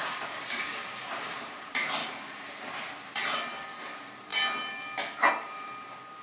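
Metal spatula stirring and scraping a thick bottle gourd and prawn curry in a metal kadai over a gas flame, in the final stir of the finished dish. It strikes the pan with a ringing clank every second or so, over a steady sizzle.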